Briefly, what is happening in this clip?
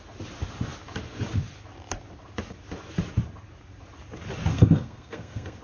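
Cardboard box being shoved in fits and starts across a wooden floor by a cat inside it.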